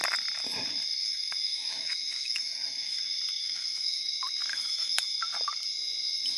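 Steady chorus of night insects, several high-pitched tones shrilling together without a break, with faint scattered clicks and rustles of hands handling a prawn close by.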